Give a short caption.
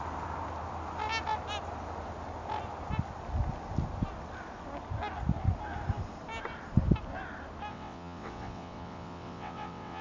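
A flock of swans calling, repeated short honking notes in scattered runs throughout.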